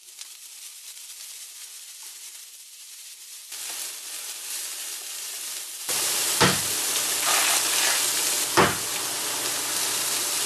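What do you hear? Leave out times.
Shredded cabbage and eggs frying in oil in a pan.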